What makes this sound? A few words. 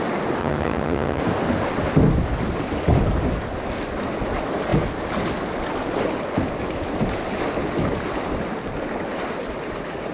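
river water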